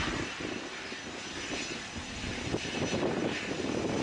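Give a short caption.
Twin rear-mounted Pratt & Whitney Canada PW306D turbofans of a Cessna Citation Latitude business jet at low taxi power.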